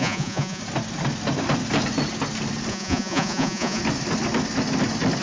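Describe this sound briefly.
Crawler bulldozer's diesel engine running under load with the steel tracks clanking densely as it climbs onto a lowbed trailer.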